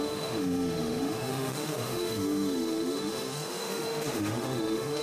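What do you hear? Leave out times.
Bissell PowerForce Helix Turbo Rewind upright vacuum running over a dirty shag rug. Its motor drone dips and rises in pitch over and over, with a thin high whine and a crunchy crackle of debris being sucked up.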